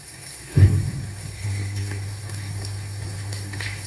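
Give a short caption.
Fish cutlets sizzling in hot oil in a wok, with faint scattered crackles over a steady low hum. A dull low thump.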